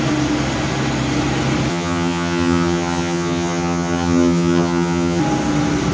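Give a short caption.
SANY SY135C tracked excavator's diesel engine and hydraulics running steadily under load as it digs and swings, a constant drone with a few steady tones and little change in level.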